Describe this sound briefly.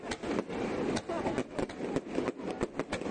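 Aerial fireworks bursting in a dense, rapid barrage.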